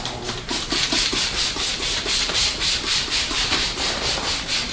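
Hand spray bottle pumped rapidly, about four hissing squirts a second, misting slip solution onto the car bonnet under the vinyl wrap so the vinyl won't stick down at first.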